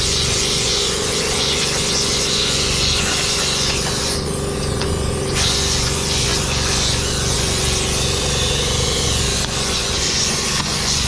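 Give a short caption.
Snowcat engine running steadily as it travels over snow, with a continuous hiss over the engine drone.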